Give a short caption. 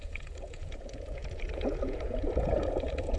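Muffled water movement and bubbling picked up underwater through a camera housing, over a steady low rumble.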